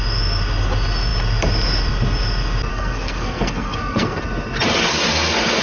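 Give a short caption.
Scattered clicks and light knocks of hands and a small tool pulling a plastic push-in clip and 10 mm bolts from a car's plastic radiator support cover, over a steady low hum.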